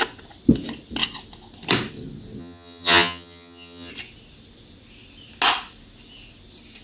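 Sharp plastic clicks from a boAt Airdopes earbud charging case being handled, as the earbuds are seated in their magnetic slots: about seven clicks at irregular gaps, with the loudest, a single snap about three-quarters through, as the lid snaps shut.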